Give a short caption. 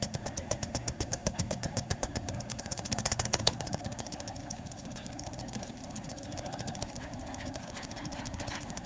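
Computer keyboard's spacebar tapped rapidly, in runs of quick clicks, each press deleting a seam of pixels from the image.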